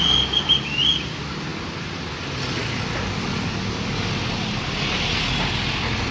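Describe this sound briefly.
Busy street traffic heard from a bicycle riding in it: motorcycle, truck and car engines running and passing in a steady rumble.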